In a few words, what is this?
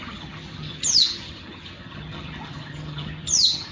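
white-eye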